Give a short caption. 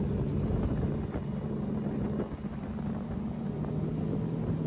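Outboard motor running hard as the boat pulls a towed tube, with wake spray and wind rushing past.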